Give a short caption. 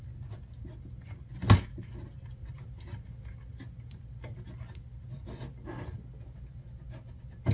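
Small metal clicks and scrapes of a screw being driven through a nut held in needle-nose pliers, fastening a circuit board to its mounting plate over plastic spacers.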